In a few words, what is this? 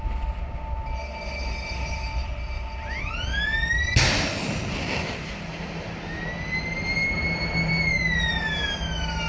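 jet aircraft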